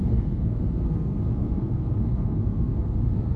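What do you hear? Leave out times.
A van driving at highway speed, heard from inside the cab.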